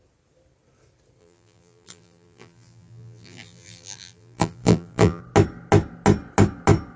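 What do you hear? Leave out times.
Small hammer tapping on a die-cast toy's wheel and axle.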